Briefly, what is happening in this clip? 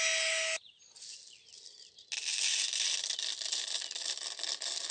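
Small electric air pump running to inflate a camping sleeping pad.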